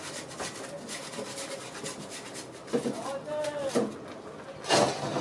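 Food being grated on a flat hand-held metal grater: a run of quick, even rasping strokes, with a louder scrape near the end.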